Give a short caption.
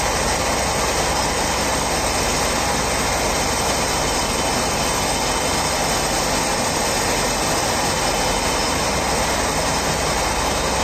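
Homemade metal lathe running steadily under a cut, smooth and without chatter.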